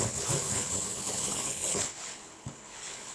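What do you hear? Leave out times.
Packaging being handled and unwrapped.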